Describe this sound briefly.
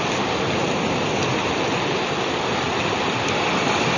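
Mediterranean Sea waves washing onto a rocky shore.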